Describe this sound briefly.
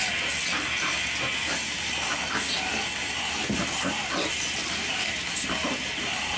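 Puppies play-fighting at close range: scattered scuffles and rustling as they wrestle on a rug.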